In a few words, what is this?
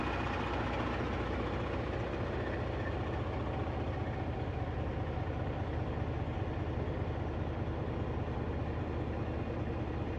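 diesel engine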